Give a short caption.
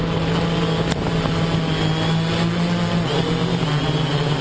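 Electric motors and propellers of an XAircraft X650 V8 multirotor in flight, heard close up from its onboard camera: a steady buzzing hum whose pitch wavers slightly as the motors change speed.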